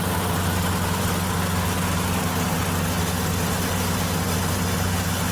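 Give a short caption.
Iseki 447 rice combine harvester's diesel engine running steadily under load as it cuts rice, a low even hum that slowly grows quieter as the machine drives away along the row.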